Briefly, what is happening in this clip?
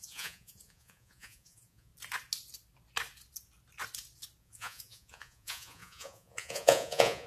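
Slime being squished and mixed by hand: irregular sticky clicks and crackling pops.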